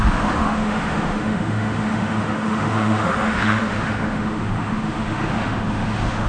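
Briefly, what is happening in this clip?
Marine One, a Sikorsky VH-3D Sea King helicopter, sitting on the ground with its twin turboshaft engines running and its main rotor turning.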